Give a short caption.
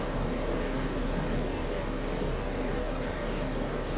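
Cummins ISL diesel engine of a 2010 Gillig Low Floor bus, heard from inside the cabin. It idles with a steady low hum.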